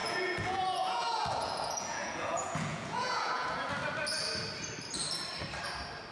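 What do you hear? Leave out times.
Basketball game in a gymnasium: a ball bouncing on the hardwood court among the indistinct voices of players and spectators, all echoing in the large hall.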